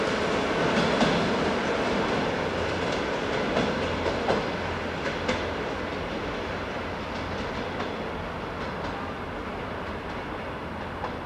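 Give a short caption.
ED4M electric multiple unit pulling away and accelerating.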